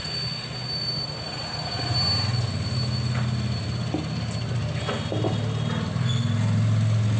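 A low motor drone, swelling about one and a half seconds in and louder again near the end, with a few faint clicks.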